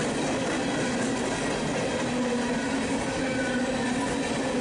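CSX freight train's coal cars rolling past close by: a steady, loud rumble of steel wheels on rail with a wavering tone running through it.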